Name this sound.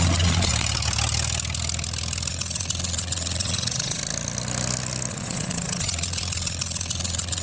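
aircraft engine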